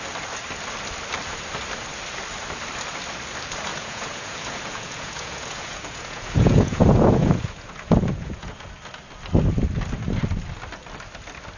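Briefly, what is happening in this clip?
Heavy rain falling steadily on a wet brick platform.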